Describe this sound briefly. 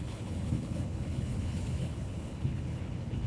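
Pickup truck's engine droning steadily inside the cab while towing a loaded trailer, with a high hiss from the wet road.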